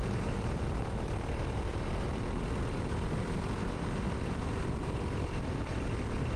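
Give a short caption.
Racing kart engine running at speed, heard from an onboard camera with heavy wind rumble over the microphone. The engine note holds fairly steady, rising and falling slightly with the throttle through the corners.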